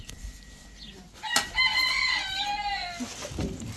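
A rooster crowing once, about a second in: a single drawn-out call of about a second and a half that rises, holds, and falls away at the end.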